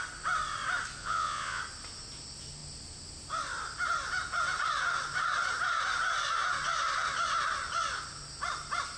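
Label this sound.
animal call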